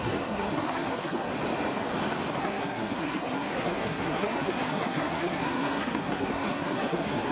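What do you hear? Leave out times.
Bessemer and Lake Erie freight train of empty open-top hopper cars rolling past: steady rolling noise of steel wheels on the rails.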